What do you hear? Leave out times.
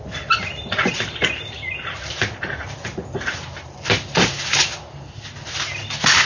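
Scattered knocks and clicks as heated PVC pipe and tools are handled on a wooden jig.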